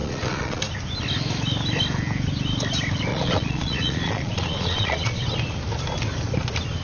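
Asian elephants eating corn cobs: scattered crunches and cracks, with a sharper crack near the end, over a low steady rumble. Faint bird chirps come and go in the middle.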